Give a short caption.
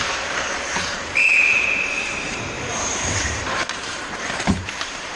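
Ice hockey play at the goal crease, heard from the net.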